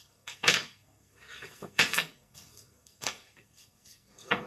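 A wooden yardstick and large metal tailor's scissors being picked up and set down on a cutting table: about five separate knocks and clatters, spaced roughly a second apart.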